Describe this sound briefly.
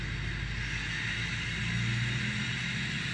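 2007 Chevy Silverado's LBZ Duramax 6.6-litre V8 turbodiesel idling cold through an MBRP exhaust.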